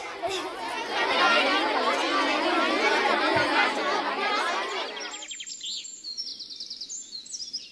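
A crowd of children chattering all at once, cutting off abruptly a little over four and a half seconds in, followed by small birds chirping.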